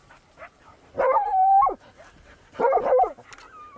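Three loud, drawn-out canine bark-whines about a second and a half apart, each holding one pitch and then dropping off sharply at the end.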